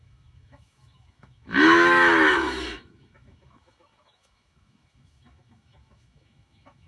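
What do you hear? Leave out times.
Young cattle mooing.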